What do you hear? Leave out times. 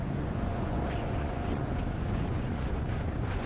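Rental go-kart engine running hard under race load, heard from a camera mounted on the kart, with a steady dense drone whose pitch rises and falls a little as the kart goes through the corners.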